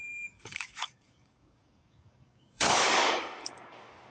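A shot timer beeps once to start, brief rustling follows as the pistol is drawn, and about 2.65 seconds after the beep a single shot from an Arex Delta 9mm pistol cracks and echoes away over a second or so.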